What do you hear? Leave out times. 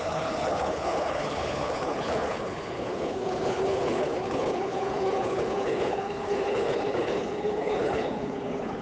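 JR East Shonan-liveried Tokaido Line suburban electric train running past, its traction motors whining in several steady pitches that slowly rise and fall over the noise of the wheels on the rails.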